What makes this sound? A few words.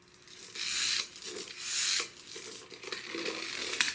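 rubbing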